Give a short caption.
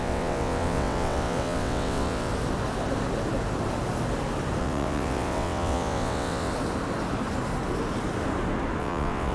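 Steady city road traffic: cars passing on a wet street, their tyres hissing, the noise swelling and easing as vehicles go by.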